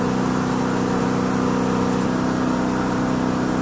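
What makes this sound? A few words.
compound bow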